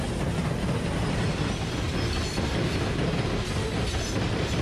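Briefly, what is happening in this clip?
A loaded coal freight train passing close by.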